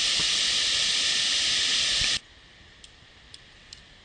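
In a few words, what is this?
waterfall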